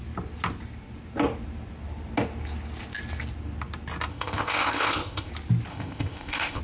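Scattered light metal clicks and taps, with a short cluster of rattling taps about four and a half seconds in, from a flame arrestor adapter being set on a jet ski carburetor gasket and its screws being started by hand.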